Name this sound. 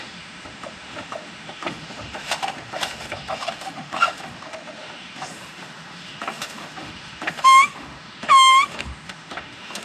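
floor jack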